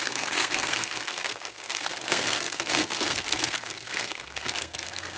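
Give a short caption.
Moth ball box packaging being unpacked.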